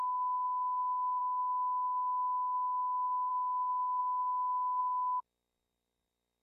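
Broadcast line-up reference tone, a steady pure 1 kHz sine tone played with colour bars for setting audio levels, cutting off abruptly about five seconds in.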